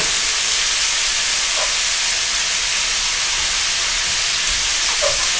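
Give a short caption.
Pieces of pork belly frying in their own rendered fat in a non-stick pan with no added oil, giving a steady sizzle while they brown. A wooden spatula stirs and scrapes the pan, with scattered clicks and taps.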